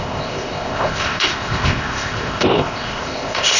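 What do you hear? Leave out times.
Small hand tools being handled and set down on a stone tabletop: a few sharp clicks and a knock.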